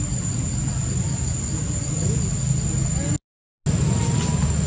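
Insects droning steadily at a high pitch over a low rumble, broken by a half-second gap of silence a little past halfway.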